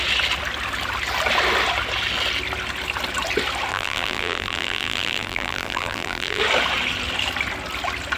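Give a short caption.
A crowd of fish splashing and churning at the water surface as they feed.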